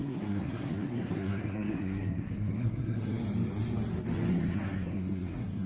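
Motocross bike engines revving, the pitch rising and falling as the riders accelerate and back off.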